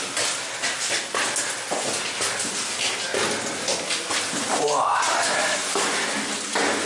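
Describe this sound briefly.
Footsteps climbing stone steps in a narrow rock-cut tunnel: a continuous run of irregular taps and scuffs.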